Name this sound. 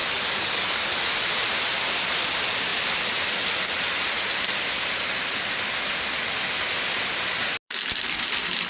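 rain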